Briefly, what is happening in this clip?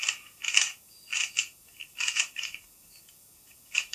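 Meilong 3x3 speedcube being turned fast during a timed solve.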